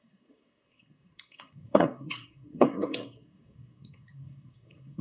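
Close-up wet, squishy mouth sounds of chewing a soft, sauce-coated potato, with a few sharp smacks: two loud ones about one and a half and two and a half seconds in and a single click near the end.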